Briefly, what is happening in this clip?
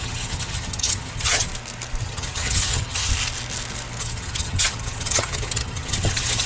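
Trading-card pack wrappers crinkling and crackling as packs are torn open, with the cards being handled and sorted, giving scattered sharp crackles over a steady low hum.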